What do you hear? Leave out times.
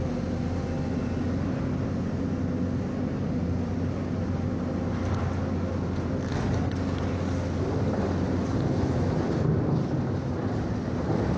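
Hyundai hydraulic excavator's diesel engine running steadily under load as the bucket comes down on a concrete dock float.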